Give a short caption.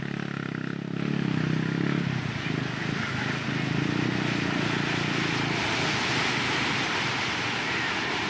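Rough sea: a steady rush of wind and breaking waves.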